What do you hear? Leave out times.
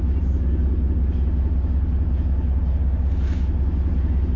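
Fishing boat's engine running steadily with a low, even drone.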